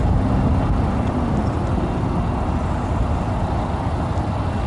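Steady low rumble of outdoor vehicle noise, with no distinct event.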